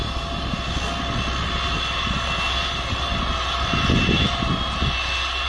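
Distant Valmet 985 tractor's diesel engine droning steadily under load as it pulls an offset disc harrow, with a steady whine over it. Irregular low wind rumble on the microphone swells about four seconds in.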